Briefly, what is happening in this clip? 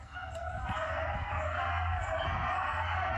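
A pack of beagles baying continuously on a rabbit chase, many hound voices overlapping in a steady chorus.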